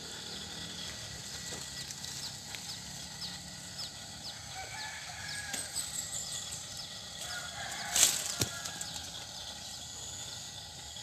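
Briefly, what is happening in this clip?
Rural outdoor background: a steady high insect hum with scattered bird chirps and a few faint clucking calls from fowl.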